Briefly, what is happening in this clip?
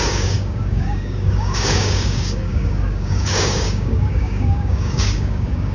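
Fairground kangaroo ride running.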